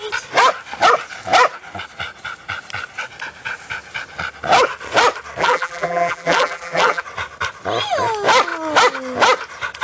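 A dog barking in sharp, excited runs of about two barks a second. A yelp falling in pitch comes among the barks a little after the middle.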